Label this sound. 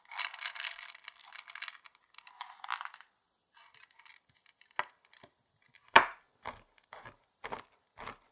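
knife chopping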